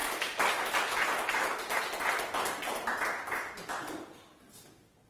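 Audience applauding: a room full of people clapping, which fades and dies away about three and a half to four and a half seconds in.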